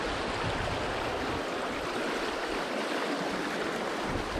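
River current rushing steadily, a constant even noise of flowing water.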